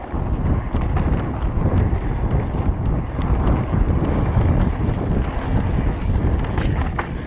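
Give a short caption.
Wind buffeting the microphone over the rumble of mountain bike tyres on a dirt trail, with frequent short rattles and clicks from the bike.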